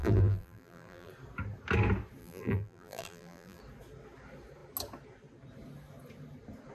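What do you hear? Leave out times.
Cast-iron parts of an old flat iron being set down into a plastic tub of water: a few separate dull knocks.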